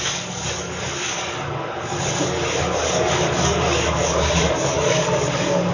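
Long-handled scrubbing brush rubbing over wet floor tiles soaked with detergent powder and bleach, in quick, even back-and-forth strokes, with a short break about one and a half seconds in. The scrubbing is to lift black water stains from the tiles.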